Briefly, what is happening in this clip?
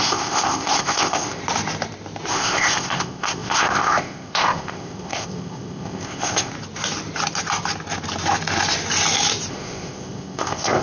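Hands handling a power bank's cardboard box and its paper packaging: card sliding and scraping, rustling, and irregular short clicks and taps.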